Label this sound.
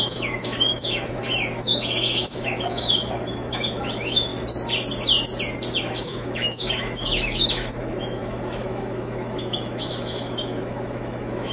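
songbird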